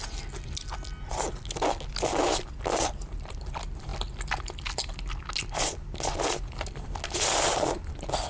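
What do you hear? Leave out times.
Close-miked eating of spicy luosifen rice-noodle soup: wet chewing and biting in irregular bursts.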